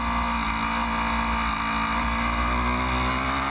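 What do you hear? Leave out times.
Ducati Panigale V4's V4 engine at racing pace, its revs climbing in long sweeps through the gears and falling away on braking, with several sharp drops on downshifts.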